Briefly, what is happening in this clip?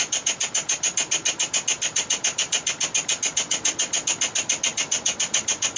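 Wig-Wag single-acting oscillating (wobbler) model steam engine running at speed, its cylinder exhausting in rapid, even puffs.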